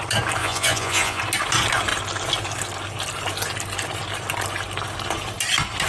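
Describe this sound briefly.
Goat meat and tomato purée frying with a steady sizzle in an enamelled cast-iron pot while a spoon stirs them, with frequent irregular clicks and scrapes of the spoon against the pot.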